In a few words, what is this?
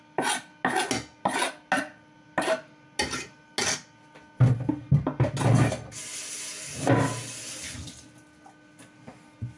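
knife and cutting board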